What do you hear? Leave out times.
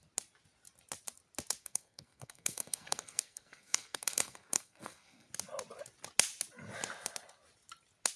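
Dry kindling crackling and snapping.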